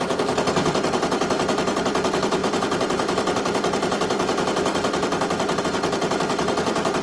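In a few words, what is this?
embroidery machine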